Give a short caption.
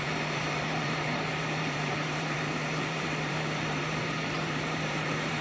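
Hot-air rework station blowing a steady stream of air while a chip is soldered onto a circuit board.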